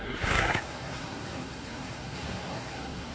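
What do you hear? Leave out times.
Water rushing steadily through a concrete dam outlet.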